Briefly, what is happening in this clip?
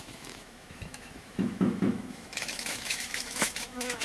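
Bees buzzing in a steady drone.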